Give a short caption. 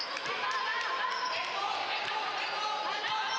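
Sounds of an indoor basketball game: the ball bouncing on the court, short high sneaker squeaks, and players and spectators calling and shouting, all echoing in a large sports hall.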